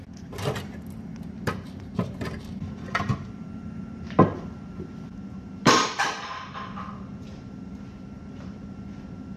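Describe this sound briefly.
A pry bar working the rear upper A-arm free from a Jeep Grand Cherokee WJ's frame and axle: scattered sharp metal knocks and clanks with scraping between them.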